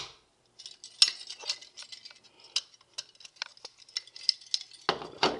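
A Standard Electric fire alarm pull station being reset by hand, with its key. There is a sharp click just after the start, then a run of small clicks and light metallic rattles, and louder handling noise near the end as the station is closed.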